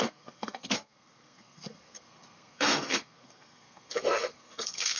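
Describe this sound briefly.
Plastic wrapping and a foil card-pack wrapper crinkling and tearing in irregular crackly bursts as a box of hockey cards is unwrapped and the pack inside is opened, with light knocks of the cardboard box.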